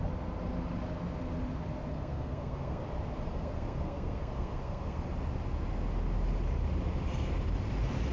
Berlin Wall of Sound, Erich-Keller-Bruecke over Teltowkanal and highway 080909
Germany